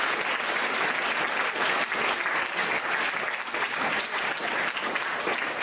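Audience applauding: many people clapping densely at a steady level.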